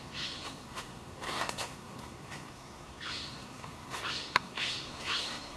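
Footsteps crunching and rustling through dry leaf litter on a forest floor, about seven uneven steps with a few sharp snaps of twigs.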